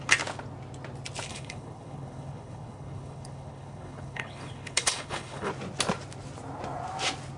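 A run of sharp clicks and knocks from an HW97 underlever spring air rifle being cocked and loaded on the bench, with the loudest click about half a second in and a quick cluster about five seconds in.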